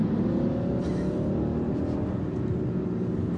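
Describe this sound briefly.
Bugatti Veyron's quad-turbo W16, fitted with a Mansory exhaust, heard from inside a car following it at motorway speed.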